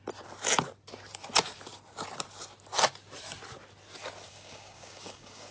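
Cardboard packaging being opened by hand: flaps and a folded insert scraping and rustling, with a few sharp crackles, the loudest near half a second in and again about two and a half seconds in.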